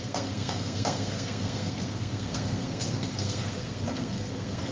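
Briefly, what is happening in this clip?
Sliced onions sizzling in hot oil in a steel kadai while a spatula stirs them.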